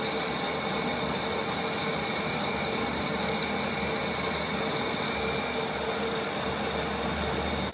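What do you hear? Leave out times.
Manual metal lathe running steadily: a continuous machine whine with several held tones over a dense mechanical hiss.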